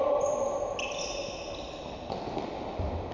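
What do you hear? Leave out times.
Indoor five-a-side football in a sports hall: trainers squeaking sharply on the hall floor several times, with a couple of dull thuds of the ball being kicked or bouncing, all echoing in the large hall.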